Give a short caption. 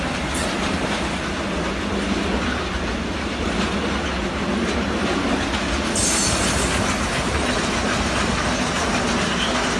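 A train running past on the track, with a steady rumble of wheels on the rails.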